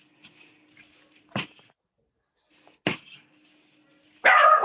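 Dogs barking: two single barks, then a rapid run of loud barks starting about four and a half seconds in.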